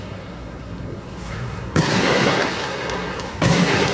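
A fairly quiet stretch, then two sharp bangs about a second and a half apart, each followed by a crackling hiss that slowly fades.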